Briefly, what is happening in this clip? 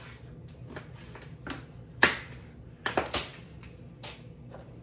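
Kitchen handling sounds: scattered clicks and knocks of dishes and utensils.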